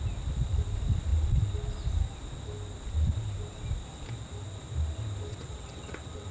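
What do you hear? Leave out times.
Insects droning steadily in two high, unbroken tones, over irregular low rumbling on the microphone.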